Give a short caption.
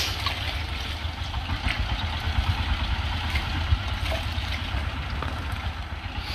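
Steady low engine rumble of a power tiller working a nearby field, with the rustling and crackling of wet water-hyacinth roots being pulled apart by hand and some dripping water.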